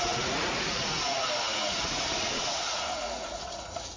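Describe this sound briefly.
Sliding-cylinder two-stroke engine with expansion-chamber (stinger) exhausts running loudly on a dyno, its revs rising and falling.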